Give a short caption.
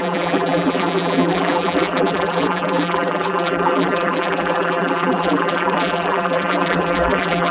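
Mountain river water rushing steadily over shallow rocky riffles.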